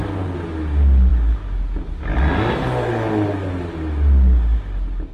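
Car engine and exhaust, loud, swelling twice to a peak with a deep rumble, its pitch gliding down each time.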